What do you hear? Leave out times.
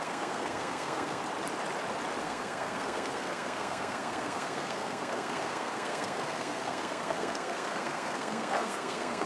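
Steady rush of a shallow mountain creek running over rocks.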